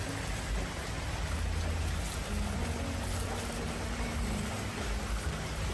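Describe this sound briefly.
Steady rain, a dense even hiss with a low rumble underneath.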